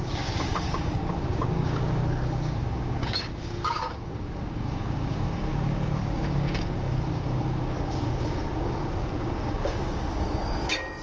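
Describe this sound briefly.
A metal spatula clanging and scraping against a steel wok as mee goreng noodles are stir-fried, each strike ringing briefly.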